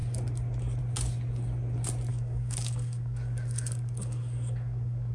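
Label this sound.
cat toy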